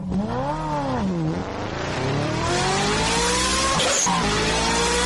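Yamaha RX100's two-stroke single-cylinder engine revving: a quick rev up and back down about half a second in, then longer climbs in pitch that drop back sharply, twice.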